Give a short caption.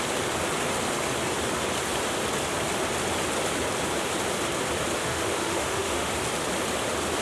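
Brook cascading over rocks.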